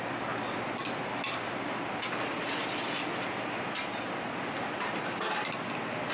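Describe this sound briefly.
Metal utensils, a spatula and a spoon, clinking and scraping against a ceramic plate in irregular clicks over a steady background hiss.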